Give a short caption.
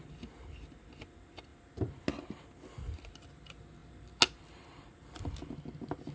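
Irregular sharp clicks and taps with light scraping from a small plastic light housing being handled and pried at as its circuit board is worked loose.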